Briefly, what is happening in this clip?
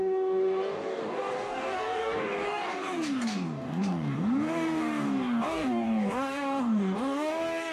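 Race car engine at full throttle on a hillclimb, revs climbing in steps through upshifts.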